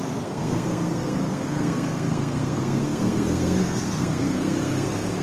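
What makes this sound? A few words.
traffic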